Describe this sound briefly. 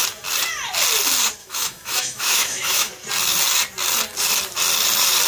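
Furby toy's internal motor and gearbox grinding in repeated short bursts as its beak opens and its eyelids close.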